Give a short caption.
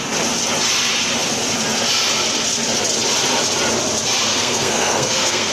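Industrial mushroom popcorn popping machine running.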